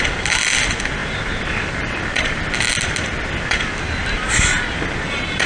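Four sharp pops, about one and a half to two seconds apart, most followed shortly by a brief hiss.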